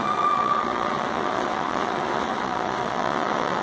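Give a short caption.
Large diesel buses running at a bus station: a steady, loud engine hum.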